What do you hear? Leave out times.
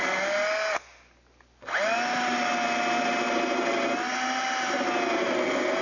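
Cordless drill running at slow speed, boring a countersunk pilot hole into plywood with a #8 countersink pre-drill bit.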